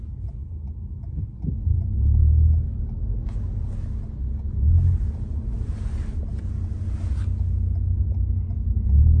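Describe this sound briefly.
Car interior noise while driving.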